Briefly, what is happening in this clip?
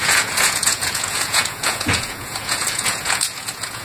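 A bag and plastic toy pieces rustling and scraping in irregular bursts as the pieces are packed away.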